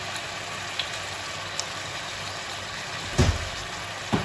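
Beef and broccoli stir-fry sizzling steadily in a wok. Two dull knocks come near the end, under a second apart.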